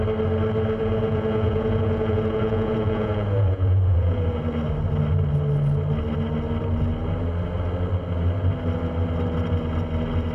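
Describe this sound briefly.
Speedboat engine running under way, with wind and water rushing past the open-air microphone.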